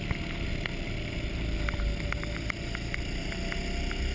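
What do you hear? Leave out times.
Onboard sound of an ice go-kart's small engine running hard, its pitch rising and falling slowly as the throttle changes, with frequent sharp clicks and knocks throughout.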